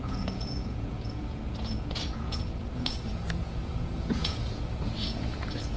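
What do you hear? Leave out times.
Irregular light clicks and small metallic tinkles as a kitten bats at a string-and-pompom cat toy on a wooden floor.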